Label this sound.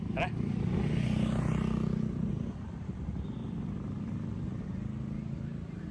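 vehicle engine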